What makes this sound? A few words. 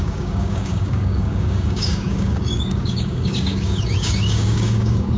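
vehicle engine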